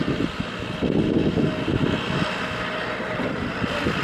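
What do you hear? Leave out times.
Kubota M6040SU tractor's diesel engine running as the tractor drives along, with wind on the microphone.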